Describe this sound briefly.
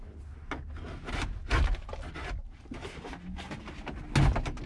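Plastic dash trim on a 2006 Toyota Tundra being pried loose with plastic trim-removal tools: scraping and a string of small clicks as the retaining clips give.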